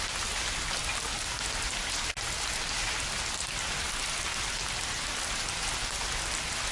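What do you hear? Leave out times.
Steady rain, a dense even hiss of falling water peppered with many small drop ticks.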